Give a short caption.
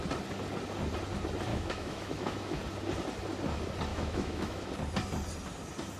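Heritage steam railway carriage rolling along at speed: a steady rumble from the wheels on the track, with irregular clicks as the wheels pass over rail joints.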